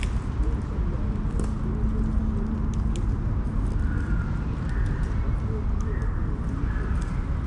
Pirita Beach Tallinn, forest movements
recording from the Sonic Surveys of Tallinn workshop, May 2010